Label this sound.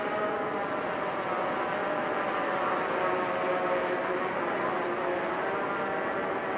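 drone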